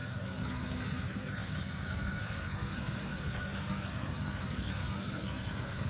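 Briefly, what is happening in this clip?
Insects droning steadily at a high pitch over a low background rumble.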